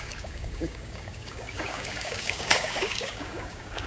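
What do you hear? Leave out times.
Water sloshing and trickling.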